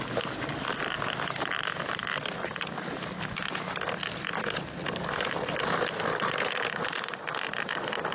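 Skateboard wheels rolling over asphalt in a steady low rumble, with many small clicks and scrapes from puppies' claws on the pavement and the board.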